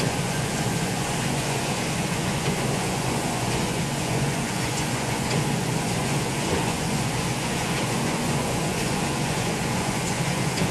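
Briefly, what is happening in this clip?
Automatic syringe assembling and thermoforming blister packing machinery running: a steady mechanical hum with a low drone, and faint ticks of the mechanisms here and there.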